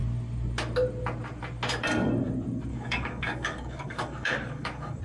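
Sharp metal clinks and clanks of a wrench and socket against a steel fuel-tank hanger bracket and bolts on a truck chassis during unbolting, the loudest about two seconds in and again later. A steady low hum runs underneath and stops near the end.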